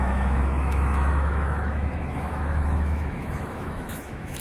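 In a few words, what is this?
vehicle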